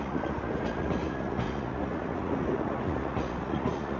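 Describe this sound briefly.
TGV power cars and coaches being towed past on rails: a steady rolling rumble of wheels on track, with wheels clicking over rail joints and a faint high squeal now and then on the curve.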